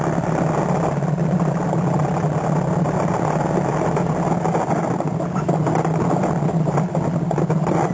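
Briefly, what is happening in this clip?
ATV engine running steadily while it tows a tandem-axle trailer over rough ground, with many short knocks and rattles from the steel trailer frame bouncing over bumps and branches.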